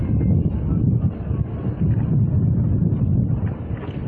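Wind buffeting a phone microphone at the waterside: an uneven, gusty low rumble.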